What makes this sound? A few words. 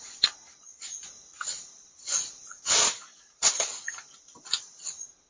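crackling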